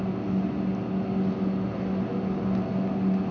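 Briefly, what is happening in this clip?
Steady low mechanical hum: one constant tone with its overtones over a faint hiss, and a few faint ticks.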